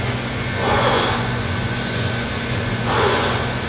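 A man's two forceful breaths out, about two seconds apart, as he crunches on an exercise ball, exhaling hard on each crunch to contract the abs. A steady low hum runs underneath.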